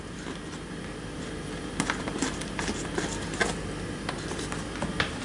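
Light handling noises of kitchen items: a faint steady hiss with a scatter of small clicks and knocks in the second half, a couple of them near the end.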